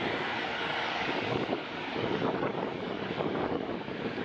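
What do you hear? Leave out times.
Motor of a small pontoon boat running close by.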